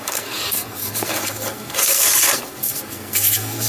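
A clear plastic blister tray being handled as a model is pulled out of it: plastic rubbing and crackling, with a few small clicks and one louder scraping rustle about two seconds in.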